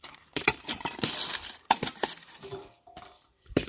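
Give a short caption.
Machete blade chopping into a thin wooden sapling pole.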